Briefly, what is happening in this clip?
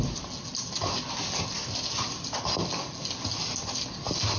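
Metal bowl and kitchen utensils being handled on a counter.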